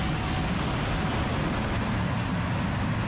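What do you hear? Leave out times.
Gleaner combine harvesting corn, heard close up: a loud, steady mix of engine and machinery noise from the combine's engine, corn head and threshing works.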